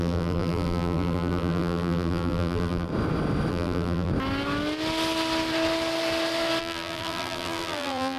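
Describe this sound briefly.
Turbocharged Yamaha four-cylinder snowmobile engine driving the propeller of a Highlander STOL plane, running hard with its note falling in pitch several times.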